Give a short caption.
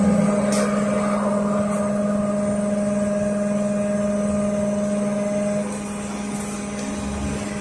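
Inside a LiAZ 5280 trolleybus: a steady electrical hum from the onboard equipment.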